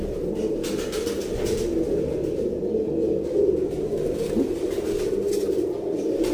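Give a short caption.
Domestic pigeons cooing continuously, a low steady murmur of overlapping coos, with a few short scratchy noises in between.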